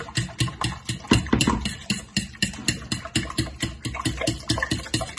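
Metal fork beating raw eggs and milk in a stainless steel pan, clicking against the pan in a quick, even rhythm of about five strokes a second.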